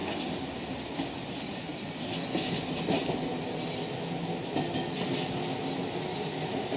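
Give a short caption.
Tosaden Kotsu type 800 streetcar running through a street intersection on a curve.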